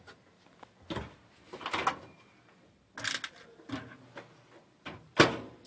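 Overhead kitchen cabinet door being handled and shut: a few scattered knocks and clicks, the loudest a sharp bang near the end.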